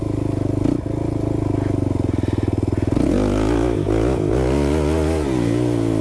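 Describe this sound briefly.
Kawasaki KFX 450R quad's single-cylinder four-stroke engine running hard under load, the revs rising and falling again and again with the throttle. A few sharp knocks and rattles break in along the way.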